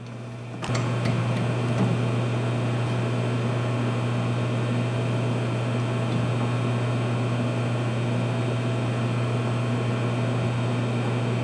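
An electric machine motor switches on with a click about half a second in and then hums steadily at an even pitch.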